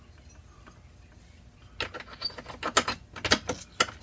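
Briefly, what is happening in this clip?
Light clicks and metallic taps from a photo-etch bending tool being handled: its metal clamp plate and bending fingers are shifted and set by hand. The clicks come in scattered clusters.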